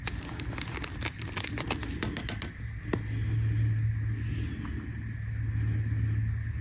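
Small foil seasoning packet crinkling as it is handled and torn open, with a quick run of sharp crackles about one and a half seconds in and one more a second later. A low steady hum comes in after that.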